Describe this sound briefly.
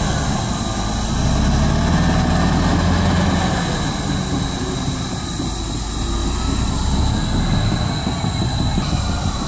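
CAT D7R crawler bulldozer's diesel engine working under load as it pushes earth and felled trees, its pitch rising and falling several times as the load changes.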